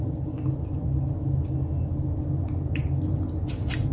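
Soft wet mouth clicks and lip smacks, a handful at irregular moments, from a person eating, over a steady low room hum.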